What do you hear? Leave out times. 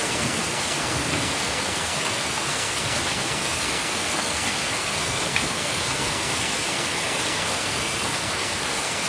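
Heavy rain falling steadily, a dense even hiss and patter of drops.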